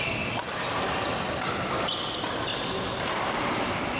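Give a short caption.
Badminton rally.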